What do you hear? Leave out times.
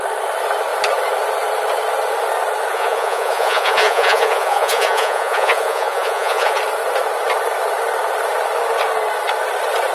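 JCB 3DX backhoe loader working soil: steady machine running noise with clattering knocks from the bucket and soil.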